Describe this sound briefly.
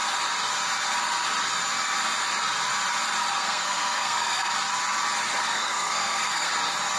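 Vertical slow juicer's motor running steadily, an even whirring hum as it presses pineapple.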